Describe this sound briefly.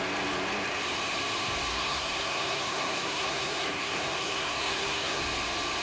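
Countertop blender motor running loud and steady, churning a thick mixture of frozen bananas and cocoa powder.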